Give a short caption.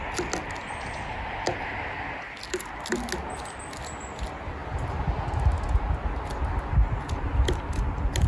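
Black-capped chickadees and a tufted titmouse pecking at a seed cake on a plywood board: faint scattered taps and crunches.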